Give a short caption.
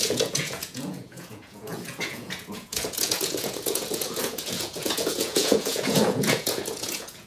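Two West Highland White Terriers play-fighting, vocalising in several bursts, with sharp clicks and scrabbling from their claws on a wooden floor.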